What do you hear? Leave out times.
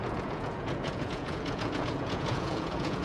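Miniature steam locomotive hauling a train of open passenger carriages past, a steady rumble with a fast, regular run of clicks.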